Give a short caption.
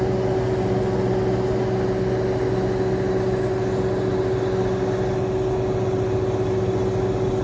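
GE Spacemaker II microwave oven running with a steady hum and one clear constant tone, heating butter on its turning tray.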